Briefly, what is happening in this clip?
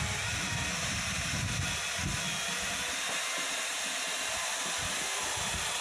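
Electric angle grinder fitted with a chainsaw bar and chain, cutting through a wooden stump.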